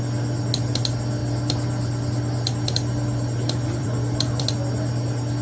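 Computer mouse clicking: about ten sharp, irregularly spaced clicks, several in close pairs, from pressing and releasing the button to draw line segments. A steady low hum runs underneath.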